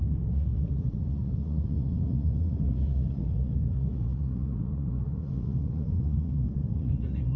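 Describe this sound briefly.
Steady low rumble of a car driving, heard from inside the cabin: engine and road noise.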